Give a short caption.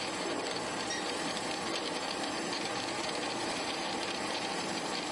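Qualters and Smith Sawmaster horizontal bandsaw running, its blade cutting through the stock as the head feeds down in a single manual-mode cut. The sound is a steady, dense mechanical noise that does not change.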